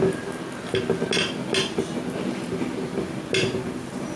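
Light clicks and clinks of a dinner plate and spoon during a meal eaten by hand, about five in all, spaced irregularly; the sharpest comes about three and a half seconds in.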